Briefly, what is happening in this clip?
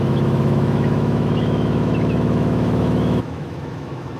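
Car engine running steadily as the car drives along.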